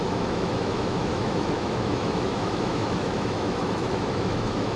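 Steady rush of water pouring over a dam spillway, an even, unbroken noise.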